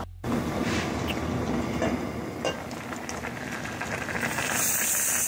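Stockpot of turkey brine bubbling on the stove: a faint hiss of boiling liquid with a few small ticks, turning louder and brighter about four and a half seconds in.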